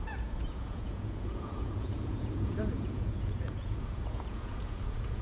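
Geese honking in several short calls over a steady low rumble.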